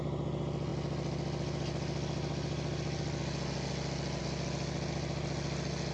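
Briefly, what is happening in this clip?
Massey Ferguson articulated tractor's diesel engine running steadily under load, pulling a multi-furrow plough through the field.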